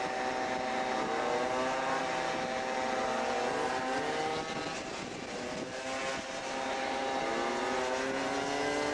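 Two or more small two-stroke scooter engines running at speed together, their notes overlapping and rising and falling with the throttle.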